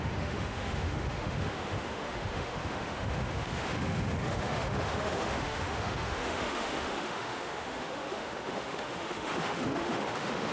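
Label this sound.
sea waves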